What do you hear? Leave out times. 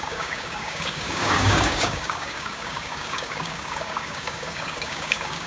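Water trickling steadily into a granite rock pool.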